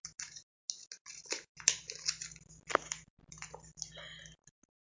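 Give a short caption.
Paper rustling and crinkling in irregular bursts as folded sheets of paper are handled and one piece is tucked under another.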